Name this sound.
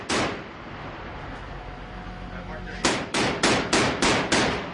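gun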